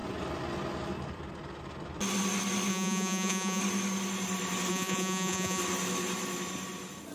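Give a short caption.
Three metalworking sounds in turn. First an oxy-fuel cutting torch hisses steadily as it cuts thick steel plate.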